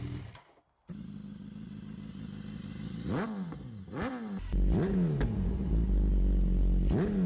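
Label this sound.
motorcycle exhaust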